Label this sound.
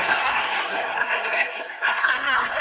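laughter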